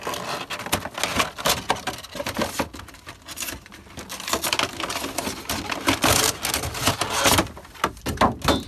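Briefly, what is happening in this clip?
Clear plastic packaging and a cardboard Pokémon card box being pulled apart and handled: a steady run of crinkling, tearing and small clicks and taps.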